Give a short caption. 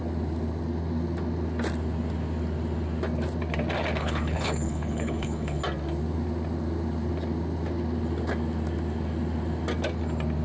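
Mini excavator's diesel engine running steadily under hydraulic load as it works a log-splitter attachment.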